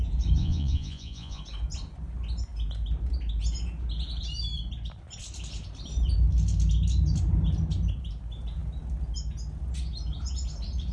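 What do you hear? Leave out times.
Aviary goldfinches chirping and twittering continually, with rapid buzzy trills and occasional wing flutters. A low rumble rises and falls underneath.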